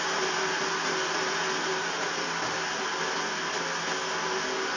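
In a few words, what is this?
band saw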